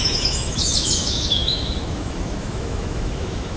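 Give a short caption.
Small songbirds singing in bursts of high chirps and fast repeated trills, over a low steady background rumble.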